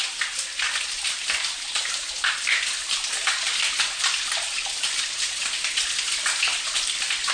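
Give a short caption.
Water dripping inside a cave: many small drops falling at irregular intervals.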